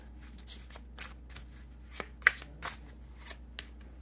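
A tarot deck being shuffled by hand: a string of soft, irregular card flicks and slides, about three or four a second, with one sharper snap about halfway through.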